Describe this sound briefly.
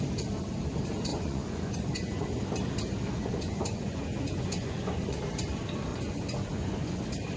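An escalator running steadily under its rider: a low, even rumble with faint, irregular light clicks.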